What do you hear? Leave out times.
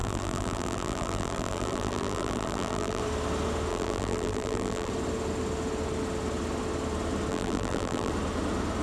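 Class 43 HST power car's MTU 16V4000 diesel engine running steadily at standstill.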